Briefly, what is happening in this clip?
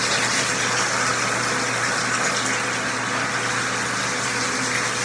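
Handheld shower sprayer running steadily, water spraying onto a wet dog's coat and splashing into a bathtub.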